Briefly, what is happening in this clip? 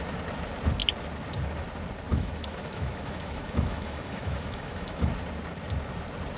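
Heavy rain pattering on a car's windshield and roof.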